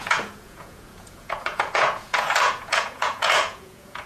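Plastic Rush Hour car and truck pieces clicking as they are slid and knocked along the plastic puzzle tray: one click near the start, then a run of light clacks through the second half.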